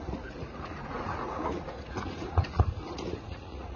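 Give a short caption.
Snow shovels and snow pushers scraping and knocking on snow-covered pavement in irregular strokes, several at once.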